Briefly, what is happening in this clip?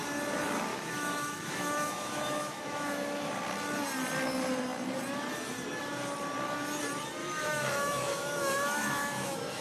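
Synergy N5C nitro RC helicopter in aerobatic flight: its Nova Rossi REX 57 two-stroke glow engine and rotor blades run at a high, steady pitch that wavers and dips as the rotor loads and unloads through the manoeuvres. It gets louder.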